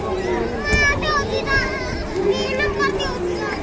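Many children's high-pitched voices chattering and calling out at once, overlapping. A thump about a second in is the loudest moment.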